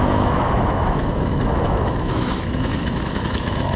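Wind buffeting an action camera's microphone, with a dirt bike's engine running underneath.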